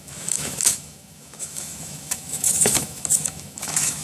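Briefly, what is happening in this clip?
Card pages of a homemade pop-up book being turned and handled: scattered papery rustles and flaps.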